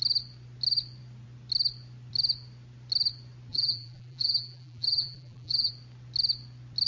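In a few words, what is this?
cricket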